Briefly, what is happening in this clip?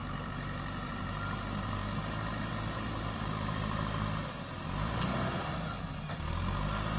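JCB 3DX backhoe loader's diesel engine running under load as the machine drives and works its front loader, the engine note dropping and rising again several times.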